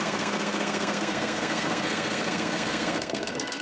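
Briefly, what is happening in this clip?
A small sailing yacht's inboard engine running steadily.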